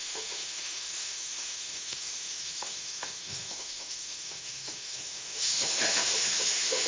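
Garlic and green-chilli paste sizzling in hot olive oil in a pot, with small clicks of a wooden spoon scraping it in. About five and a half seconds in, the sizzle turns suddenly louder as the spoon starts stirring the paste through the oil.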